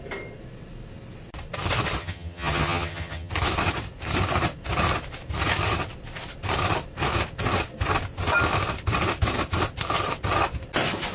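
Corn flakes in a zip-lock plastic bag being crushed under a wooden rolling pin: repeated crunching, rustling strokes, about two a second, starting about one and a half seconds in.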